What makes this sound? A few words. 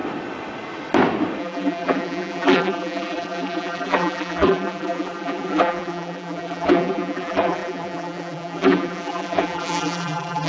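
fireworks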